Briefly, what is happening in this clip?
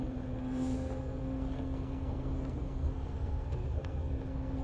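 Front-load garbage truck's engine running, heard from inside the hopper.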